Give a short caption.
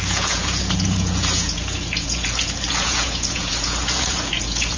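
Breaded chicken cutlet frying in oil in a pan on the stove: a steady sizzle with small crackles, over a low steady hum.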